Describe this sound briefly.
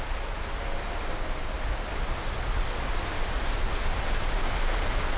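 Sea surf washing up a sandy beach, a steady rushing wash of waves with a deep low rumble.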